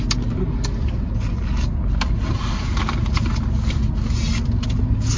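Crunching and chewing on crispy fried chicken wings, with scattered sharp crackles, over a steady low hum inside a car.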